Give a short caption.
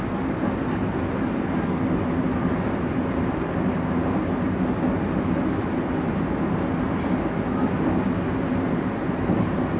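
Commuter train running at speed, heard from the driver's cab: a steady rumble of wheels on rail.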